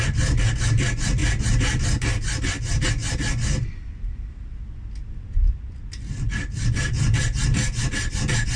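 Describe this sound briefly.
Thin knife-edge file drawn in quick strokes across the metal mill wheel of a pepper mill, recutting its worn grinding grooves to sharpen it. The filing comes in three bouts.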